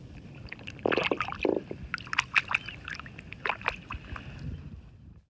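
Water splashing and sloshing at the side of a kayak as a small fish is let go in the water, with a run of sharp clicks and knocks from about a second in; the sound cuts off suddenly near the end.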